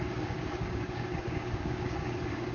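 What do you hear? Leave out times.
Electric stand fan running, a steady motor hum and whir of moving air that does not change.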